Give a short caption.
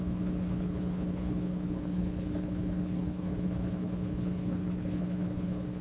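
Steady electrical mains hum with a faint hiss underneath, unchanging throughout; no live sound of the tractor is heard.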